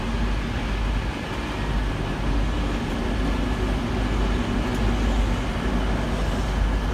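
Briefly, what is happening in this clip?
High Speed Train with Class 43 diesel power cars moving slowly through the station.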